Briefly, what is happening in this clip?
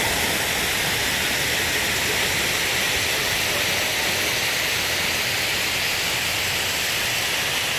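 Small waterfall cascading over flat rock ledges.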